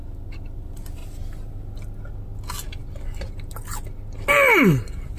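A person chewing a breaded chicken nugget dipped in barbecue sauce, with faint soft crunches and mouth sounds over a low steady hum. About four seconds in comes a short, loud vocal exclamation of enjoyment that falls steeply in pitch.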